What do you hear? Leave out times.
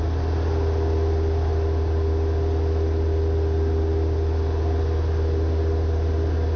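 Single-engine light aircraft's piston engine and propeller droning steadily in the cockpit during the climb after takeoff: a strong, unchanging low hum with a few steady higher tones over it.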